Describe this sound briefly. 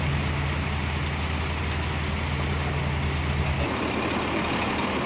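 A large military vehicle's engine idling steadily with a low, even hum.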